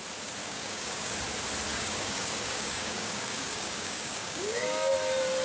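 Small waterfall of creek water pouring down the bank into the stream, a steady rushing. Near the end a voice gives one drawn-out call, rising at the start and falling away after about a second and a half.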